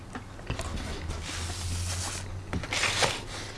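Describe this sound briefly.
A person biting and chewing Cheetos-coated boneless chicken wings.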